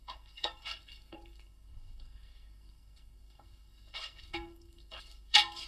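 Plastic slotted turner scraping and knocking against a nonstick pan while lifting out fried bacon: a dozen or so short knocks, each with a brief ringing tone, the loudest near the end. Faint sizzling of the hot fat underneath.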